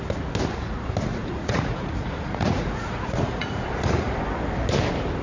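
Boxing gloves smacking into focus mitts: about nine sharp punches at an uneven pace, some in quick pairs.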